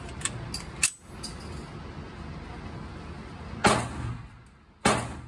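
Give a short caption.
Gunshots echoing in an indoor shooting range.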